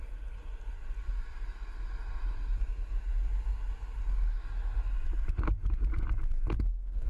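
Skateboard wheels rolling on asphalt, with wind buffeting the camera microphone as a steady low rumble. A few sharp knocks come near the end.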